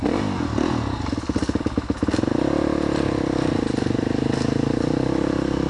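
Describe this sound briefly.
Dirt bike engine running under the rider, heard from on the bike.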